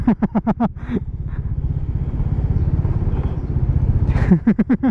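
Bajaj Dominar 400's single-cylinder engine running with a steady, even beat as the motorcycle rolls along at low speed.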